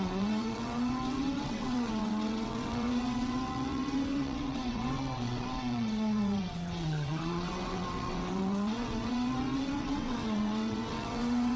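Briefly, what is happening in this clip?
Honda Civic EK's B16 four-cylinder engine heard from inside the cabin, driven hard on a slalom course.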